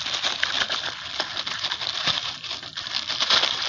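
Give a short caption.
Clear plastic bag crinkling and rustling as a cigarette packet is stuffed into it among other litter, a continuous crackly rustle.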